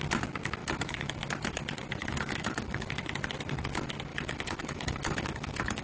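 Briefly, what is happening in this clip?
Continuous fast typing on a GMMK Pro mechanical keyboard fitted with Everglide Aqua King linear switches: a dense, unbroken stream of keystrokes.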